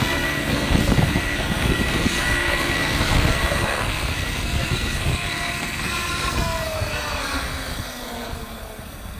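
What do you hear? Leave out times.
Electric RC helicopter (a Goblin Kraken) flying with a steady high whine from its motor and rotor. It gets louder as it comes in to hover and land.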